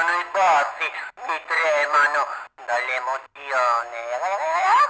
Speech > Solo speech
Topo Gigio - Peluche parlante anni '90
A classic italian vintage stuffed puppet talking pressing his left hand. Recorded in studio with a Behringer B-5 and Presonus Audiobox 22VSL
gigio, stuffed, puppet, peluche, pupazzo, topo